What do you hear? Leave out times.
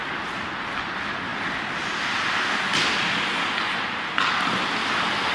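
Ice hockey play in an echoing indoor rink: skate blades scraping and hissing on the ice, with a few sharp clacks of sticks and puck. Several sudden louder swells of hiss.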